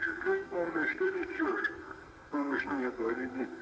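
Speech only: a man's voice talking, with a short pause about halfway through.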